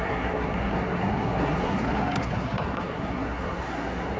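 Steady low rumble and hiss inside a parked SUV's cabin, with two sharp clicks close together about three seconds in.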